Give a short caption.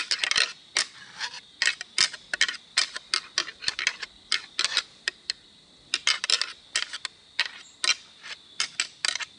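A pair of whitetail deer antlers being rattled together in bursts of clacking and grinding as the tines are struck and twisted against each other, imitating two bucks fighting during the rut.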